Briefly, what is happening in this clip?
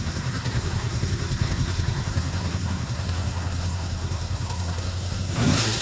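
Honda CB550K's air-cooled inline-four engine idling steadily through its four-into-four exhaust.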